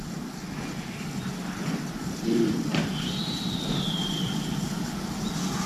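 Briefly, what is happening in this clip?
Steady low hum of distant city traffic.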